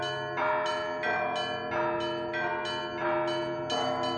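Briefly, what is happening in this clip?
Church bells ringing a peal.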